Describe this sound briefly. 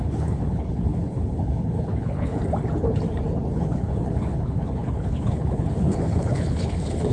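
Steady low rumble of wind and sea at a harbour breakwater, with a few faint clicks.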